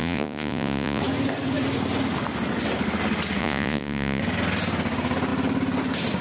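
Auto-rickshaw engine idling close by, a steady, fast, even chugging.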